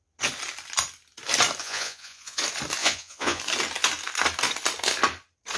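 Crunching and scraping noise, in four stretches separated by short gaps.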